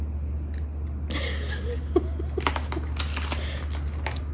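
Rustling and crinkling of a snack-bar wrapper, with light clicks and knocks as cardboard snack boxes are handled, over a steady low hum.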